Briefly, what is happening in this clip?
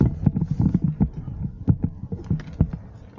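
Handling and movement noise on a body-worn camera.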